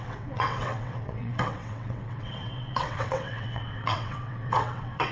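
Metal tongs clinking against a stainless steel mixing bowl while chicken wings are tossed in it: about seven sharp clinks spaced roughly a second apart, with the bowl ringing briefly near the middle. A steady low hum sits underneath.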